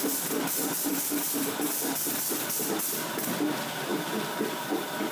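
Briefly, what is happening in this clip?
SY-50B paper bag bottom gluing machine running.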